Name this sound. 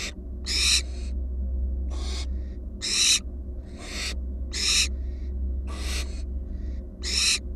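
barn owl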